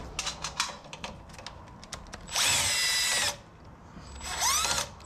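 Cordless power tool spinning out the loose 10 mm bolts of an automatic transmission pan in three bursts, the motor whining up to speed in each. Scattered metal clicks of the socket and bolts come before.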